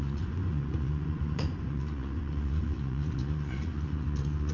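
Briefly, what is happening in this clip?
A steady low hum with a few sharp clinks and knocks of hand tools at work on plumbing.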